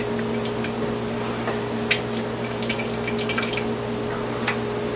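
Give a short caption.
Silicone spoon stirring gravy in a metal stockpot: soft scrapes and light taps against the pot, with the gravy bubbling as it comes back to a boil, over a steady low hum.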